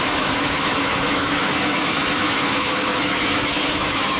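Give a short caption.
Band sawmill running steadily, its blade cutting lengthwise through a teak log: an even, unbroken machine noise.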